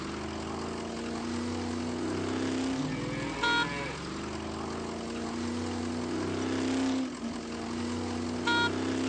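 Truck engine sound revving up in repeated rising sweeps as the truck moves off and gathers speed, then winding down near the end. A short beep about three and a half seconds in and again about eight and a half seconds in.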